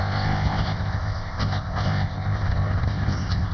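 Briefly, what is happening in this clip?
Farm tractor's diesel engine working a front dozer blade, running hard with its pitch rising and falling over and over as it labours and eases while pushing soil.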